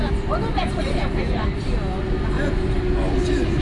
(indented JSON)
{
  "title": "Hongkou District, Shanghai - Line 10 (Shanghai Metro)",
  "date": "2013-11-25 13:03:00",
  "description": "from Siping Road station to Hailun Road station, Binaural recording, Zoom H6+ Soundman OKM II",
  "latitude": "31.26",
  "longitude": "121.49",
  "altitude": "16",
  "timezone": "Asia/Shanghai"
}